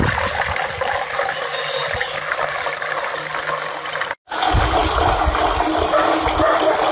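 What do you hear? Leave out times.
Small decorative cement fountain running: a thin stream of water pouring from a spout in a pot and splashing steadily into the pool below.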